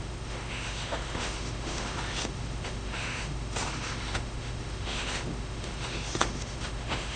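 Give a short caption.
Stiff double-weight fiber-based photographic prints being handled and slid over one another.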